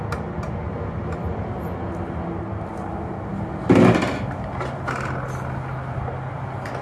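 A short, loud clatter about three and a half seconds in, over faint small ticks and a low background hum, with a faint steady low hum for a few seconds after it.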